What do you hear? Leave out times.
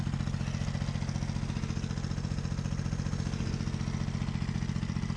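Small tractor engine idling steadily.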